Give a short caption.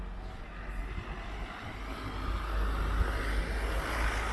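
A motor vehicle driving past close by.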